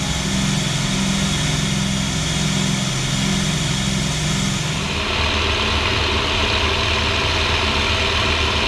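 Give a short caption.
WWII fighter piston engines heard from inside the cockpit in flight, a loud steady drone with propeller noise.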